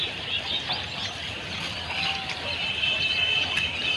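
Small birds chirping over steady outdoor background noise, with a high, even trill coming in about three seconds in.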